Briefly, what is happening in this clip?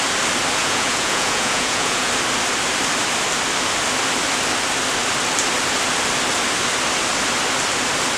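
Steady light rain: an even, unbroken hiss of many small raindrops.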